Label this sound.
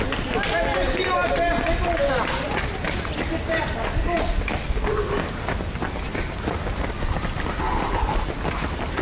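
footsteps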